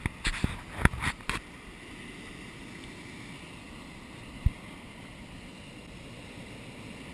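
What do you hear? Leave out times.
Surf breaking on the beach and wind, a steady wash of noise.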